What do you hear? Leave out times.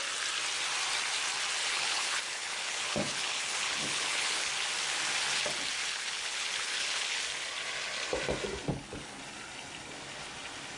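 Chicken frying in oil in a nonstick frying pan, a steady sizzle, with a few light knocks.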